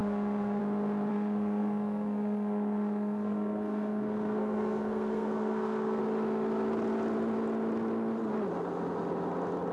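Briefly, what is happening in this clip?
Small race car's engine heard from inside the cabin, pulling hard uphill. The pitch climbs slowly.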